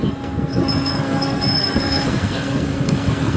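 A machine motor running with a steady low hum over rumbling noise, with a faint high whine that comes and goes between about a half and two seconds in.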